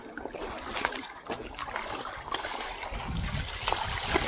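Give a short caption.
Shallow, rocky river water splashing and trickling around a mountain bike being ridden through it, with scattered clicks and knocks from stones and the bike.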